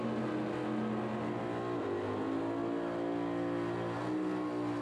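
Drag-racing muscle car's engine held at high revs during a burnout, its rear tyres spinning. The revs dip briefly about two seconds in and again near the end.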